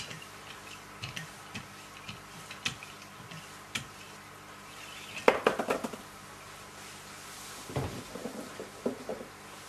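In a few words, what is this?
handling noise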